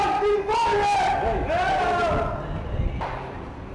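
Loud shouting voices: about three long, high yelled calls in the first two and a half seconds, trailing off after that.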